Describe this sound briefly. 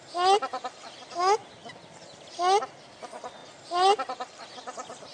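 Common shelduck calling.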